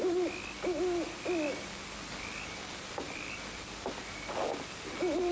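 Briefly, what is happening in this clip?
An owl hooting in two runs of several hoots.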